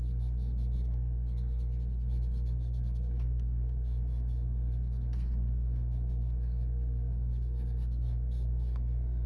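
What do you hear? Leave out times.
Arteza colored pencil scratching on paper in short, repeated shading strokes, over a steady low hum.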